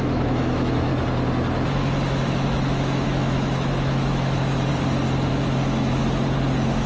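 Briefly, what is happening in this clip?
Old farm tractor's engine running steadily while towing a hay rake through the windrows.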